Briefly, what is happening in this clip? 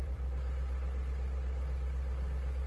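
Kobelco excavator's diesel engine running steadily, a deep even hum.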